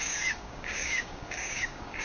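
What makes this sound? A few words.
bird call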